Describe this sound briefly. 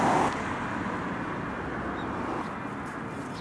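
Road traffic: cars driving past.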